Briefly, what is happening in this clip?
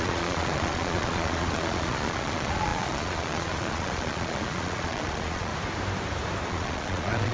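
Steady rain falling, a dense even hiss throughout.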